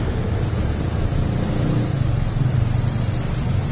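Steady background rumble and hiss with no clear rhythm, and a single sharp click right at the start from the power-window switch's plastic housing being handled.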